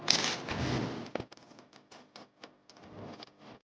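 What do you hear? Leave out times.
Live band percussion.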